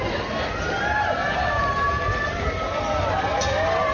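A crowd of marathon runners passing on a road, with footfalls, overlapping voices and some drawn-out calls.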